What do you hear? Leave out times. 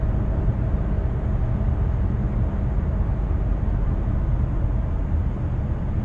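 Cabin driving noise of a Hyundai Staria Lounge 2.2 diesel minivan cruising on a motorway: a steady low rumble that stays even throughout.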